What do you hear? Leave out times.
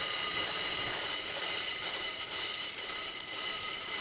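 Factory work sounds as carbon fishing rod blanks are handled: hard tubes knocking and rubbing against each other and the bench.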